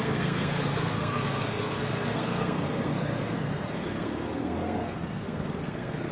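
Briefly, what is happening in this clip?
Road traffic.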